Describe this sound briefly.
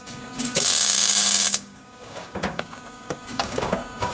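Electric arc welding in short bursts: three runs of buzzing crackle.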